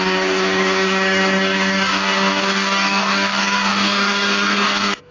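Electric kitchen mixer-grinder running at speed, grinding dried tea leaves in its stainless steel jar: a steady motor hum over a wide hiss, switched off abruptly about five seconds in.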